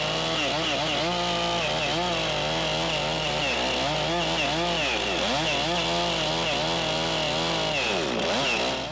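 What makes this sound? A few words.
chainsaw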